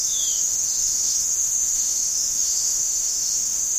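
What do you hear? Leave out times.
Steady high-pitched insect chorus in woodland.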